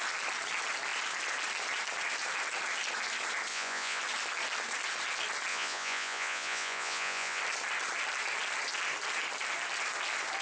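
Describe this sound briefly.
Audience applauding steadily, a dense continuous clapping.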